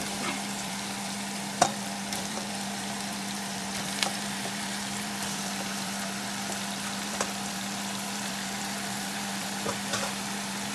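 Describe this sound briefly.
Sliced onion, garlic and ginger sizzling in hot oil in a frying pan as they brown, with scattered crackling pops and a wooden spatula stirring through them. A steady low hum runs underneath.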